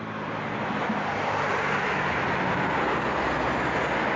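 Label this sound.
traffic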